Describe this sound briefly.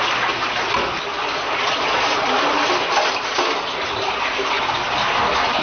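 Kitchen work sounds: water running and splashing, with metal bowls clinking and knocking now and then.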